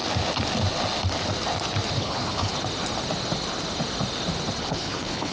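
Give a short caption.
Hoofbeats of a ridden palomino gelding on soft arena sand.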